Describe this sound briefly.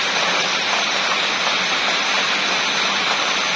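Steady rain falling.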